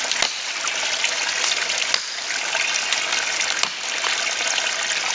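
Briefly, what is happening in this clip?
Condor Hudson Bay large survival knife, 8.5-inch 1075 carbon steel blade, chopping through a thin stick laid on a log: about a dozen sharp chops at uneven intervals, each aimed at cutting the stick in one blow. A steady trickling, like running water, sits behind the chops.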